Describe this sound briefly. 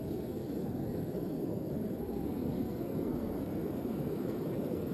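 Steady low rumble of rough surf breaking on the beach, muffled and mixed with wind on a body-mounted action camera's microphone.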